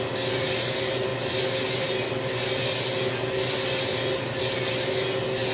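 Small drum coffee roaster running: a steady mechanical hum with two held tones, and a hiss on top that swells and fades about three times every one and a half seconds in step with the turning drum.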